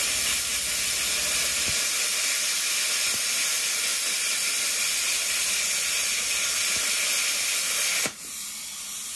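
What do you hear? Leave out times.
Handheld plasma cutter cutting through steel bar.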